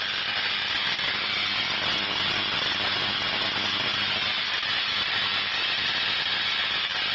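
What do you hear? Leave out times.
Tesla coil firing: sparks streaming off its spherical top load make a loud, steady buzzing crackle over a steady low hum.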